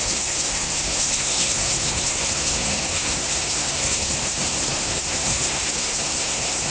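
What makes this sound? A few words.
rain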